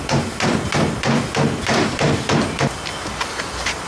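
Rubber mallet tapping a mud motor's output shaft into its coupler housing: about ten quick, even taps, roughly three a second, stopping about three seconds in. The taps seat the shaft to take out its forward and back play.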